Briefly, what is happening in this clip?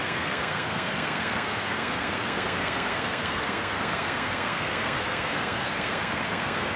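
Steady, even rushing noise of outdoor ambience, with a few faint, short high notes over it.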